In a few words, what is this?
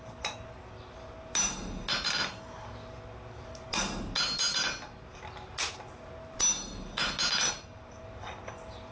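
hammer and anvil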